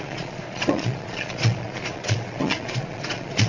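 Playing cards being dealt one at a time from the deck onto three piles on a paper sheet over a table: a short click and soft slap each time a card is slid off and lands, about one every three quarters of a second.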